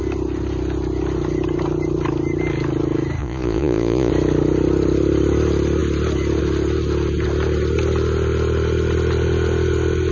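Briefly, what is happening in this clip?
Honda TRX250EX quad's single-cylinder four-stroke engine running under way as it is ridden, its pitch rising and falling with the throttle.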